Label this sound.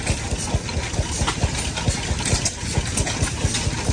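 stationary engine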